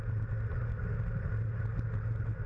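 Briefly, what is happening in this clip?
Steady, loud wind rush buffeting a handlebar-mounted camera's microphone, mixed with road rumble from a road bike descending fast. The noise holds even throughout, with no passing vehicles or other events standing out.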